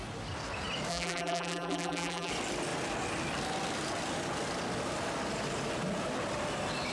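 Small engines of bumper karts running steadily as they circle a fairground kart track.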